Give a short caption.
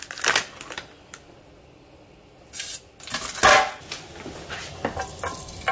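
Plastic bag of frozen okonomiyaki crinkling as it is handled and a frozen pancake is pulled out.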